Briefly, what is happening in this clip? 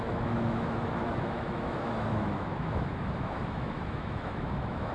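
Air rushing over the onboard camera of an ASW28 RC glider in flight.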